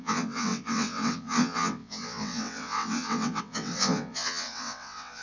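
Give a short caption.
Wire whisk beating a thick milk cream in a metal saucepan, its wires scraping and clicking rapidly against the pan's sides and bottom without a break.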